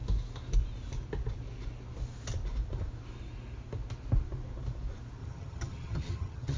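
Scattered light clicks and taps, irregularly spaced, over a low steady hum.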